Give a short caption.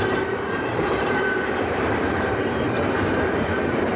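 Double-stack container well cars of a freight train rolling past close by: a steady rumble with the clickety-clack of wheels knocking over the rails.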